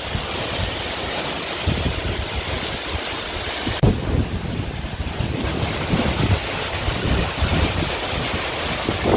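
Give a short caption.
Waterfall: the steady, even rush of water falling down a rock face.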